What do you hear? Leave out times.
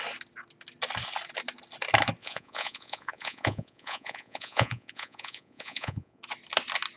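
Trading-card pack wrappers being snipped open with scissors and handled, with the cards shuffled on a table: a quick, irregular run of clicks, snips and crinkles.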